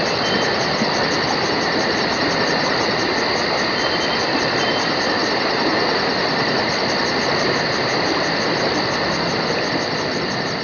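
Steady chorus of insects: a fast, even pulsing chirp at about five a second over steady high-pitched trilling. The pulsing briefly gives way to a steady buzz a little past the middle.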